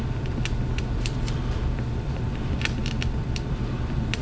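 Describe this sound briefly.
Felt-tip marker writing on paper: a string of short, irregular scratches and taps as letters are formed, over a steady low hum.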